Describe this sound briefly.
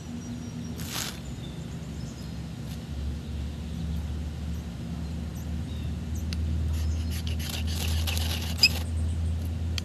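Ferro rod scraped hard with a metal striker in several bursts of quick strokes, throwing sparks onto wood shavings and feather sticks to light them.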